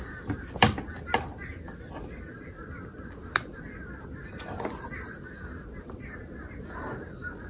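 Handling of a vintage leather handbag as it is turned over and opened: leather rubbing and creaking, with a few sharp clicks and taps. One click, about three seconds in, comes as the brass turn-lock clasp is turned to free the flap.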